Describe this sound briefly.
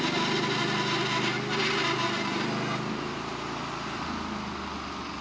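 Portable sawmill's gas engine running steadily.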